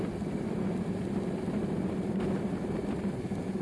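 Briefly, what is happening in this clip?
BMW R1100RS boxer-twin engine running steadily while the motorcycle is ridden, heard from the rider's seat.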